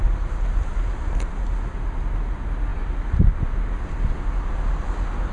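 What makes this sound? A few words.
wind noise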